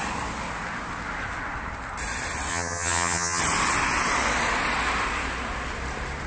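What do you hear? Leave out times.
Road traffic passing on the street alongside.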